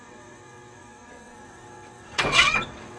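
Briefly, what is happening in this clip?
A quiet, steady hum of several held tones.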